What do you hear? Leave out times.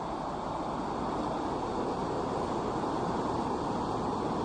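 Fast mountain river rushing over white-water rapids.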